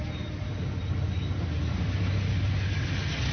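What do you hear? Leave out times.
Amtrak Northeast Regional passenger coaches passing close at speed.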